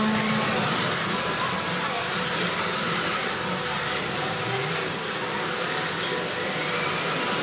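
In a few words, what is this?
RC car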